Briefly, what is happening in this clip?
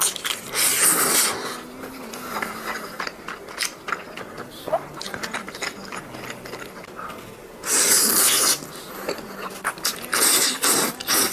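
Thick stir-fried rice noodles being slurped in four or five long, wet sucks, with chewing and mouth noises between, close to the microphone.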